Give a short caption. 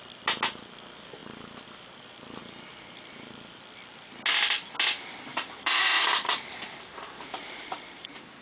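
Tabby kitten purring softly while being stroked. Short rustling bursts break in several times.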